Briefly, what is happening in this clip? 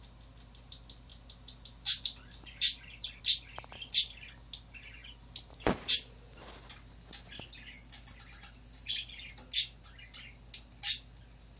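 Small bird chirping repeatedly.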